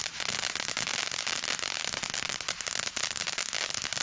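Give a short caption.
Peacock Fan four-tube ground fountain firework spraying sparks: a steady, loud hiss with dense crackling.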